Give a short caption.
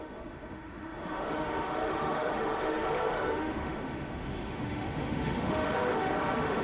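Kansas City Southern diesel locomotives sounding a multi-note air horn for a grade crossing.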